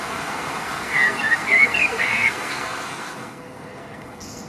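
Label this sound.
songbird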